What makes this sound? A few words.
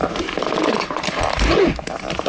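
rope climbing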